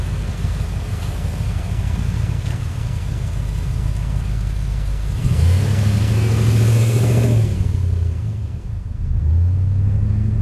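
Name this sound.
truck engine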